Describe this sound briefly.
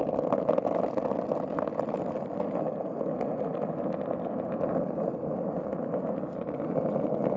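Skateboard wheels rolling fast on rough asphalt, a loud steady rolling noise.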